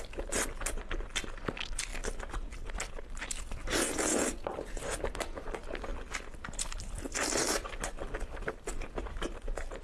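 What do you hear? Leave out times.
Close-miked eating: biting into and chewing pieces of sticky, sauce-glazed meat, with many short wet smacks and crunches in irregular succession.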